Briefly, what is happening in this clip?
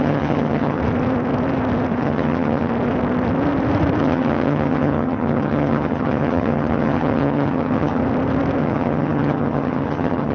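Engine of the moving vehicle running steadily at cruising speed.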